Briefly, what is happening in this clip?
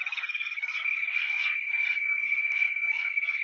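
Bush quail calls played through a hidden loudspeaker as a hunting lure.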